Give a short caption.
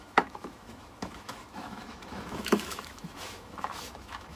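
Potting compost being scraped out of a tub and tipped into a wheelbarrow: a string of scattered knocks, scrapes and rustles.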